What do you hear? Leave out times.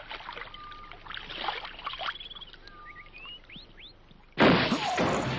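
Jungle soundtrack of many short, rising bird chirps and whistles over calm water.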